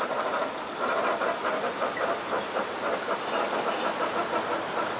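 Heavy-haul truck and multi-axle low-loader trailer rolling slowly past under a heavy load, an uneven mechanical noise with many small knocks over a low engine hum.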